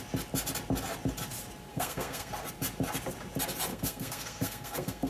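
Felt-tip marker writing on paper: a run of faint, quick scratchy strokes as words are written out, with a brief pause about two seconds in.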